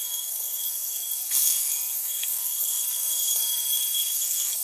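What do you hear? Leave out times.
Compact palm router running at speed, cutting along the edge of a plywood apple box.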